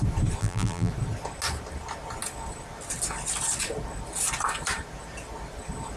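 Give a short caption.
Scattered light clicks, taps and rustles of a clear acrylic stamp block, clear stamps and their plastic sheet being handled on a cutting mat.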